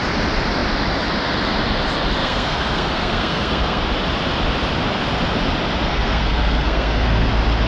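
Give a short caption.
Steady rushing of a rocky mountain river in the valley below.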